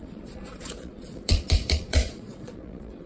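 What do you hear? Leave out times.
Wire potato masher working mashed potatoes in a stainless steel pot: faint soft squishing.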